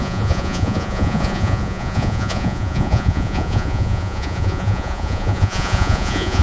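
HMT 3522 tractor's diesel engine running steadily at low revs as the tractor moves its trolley into position. The sound drops out briefly and changes character abruptly about five and a half seconds in.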